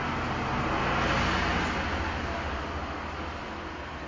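A road vehicle passing by: a rushing noise that swells about one and a half seconds in and then fades away, over a steady low hum.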